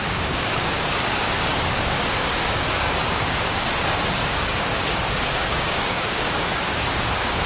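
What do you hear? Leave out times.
Steady heavy rain during a thunderstorm.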